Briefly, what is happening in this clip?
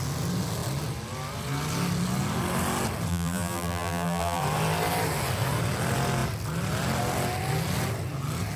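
Several V8 demolition derby cars revving hard, their engines rising and falling in pitch over and over as they spin their wheels and drive around.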